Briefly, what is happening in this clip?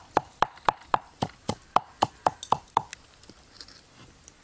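Knife chopping on a wooden board: a few single chops.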